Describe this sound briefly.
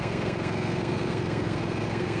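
A small engine runs steadily, driving a rice milling machine that is hulling paddy into rice and bran.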